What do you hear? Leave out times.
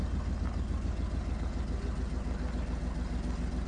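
A vehicle engine idling steadily close by, with a fast, even low pulse.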